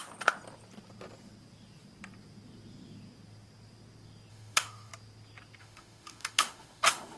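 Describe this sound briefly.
Bolt action of an Italian Vetterli 1870/87/15 rifle being worked by hand: scattered sharp metallic clicks and clacks.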